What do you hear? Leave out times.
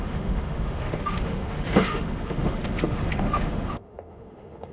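Isuzu D-Max ute crawling down a rocky dirt track.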